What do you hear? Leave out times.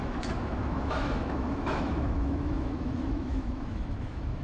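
Wind rumble on the microphone of a camera riding on a moving bicycle, with tyre and road noise underneath.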